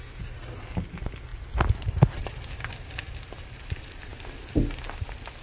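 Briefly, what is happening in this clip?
Egg frying in oil in a nonstick pan.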